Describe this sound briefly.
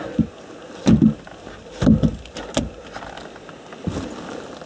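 Split firewood logs being handled and stacked by hand: irregular wooden knocks and clatter.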